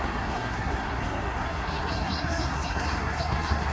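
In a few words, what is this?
train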